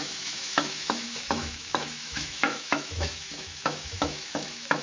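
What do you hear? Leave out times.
Wooden spatula scraping and knocking against a metal pan.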